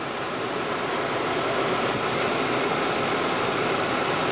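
Car's climate-control blower running: a steady rush of air that grows louder over the first two seconds, then holds level.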